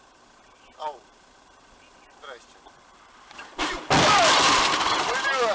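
A car collision about three and a half seconds in: a sudden loud crash with breaking glass, the noise lasting nearly two seconds.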